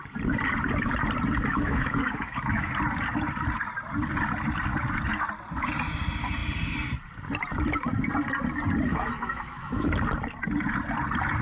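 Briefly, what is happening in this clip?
Open-circuit scuba breathing heard underwater.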